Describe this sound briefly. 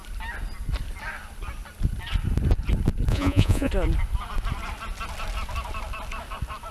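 Geese honking in scattered calls.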